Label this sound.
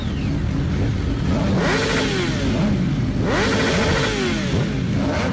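motorcycle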